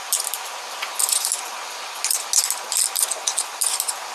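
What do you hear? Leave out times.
Light kitchen handling.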